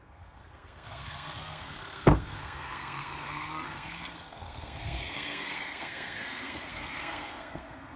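A pickup's cab door shut firmly once, a single loud thud about two seconds in, over steady outdoor street noise with passing traffic.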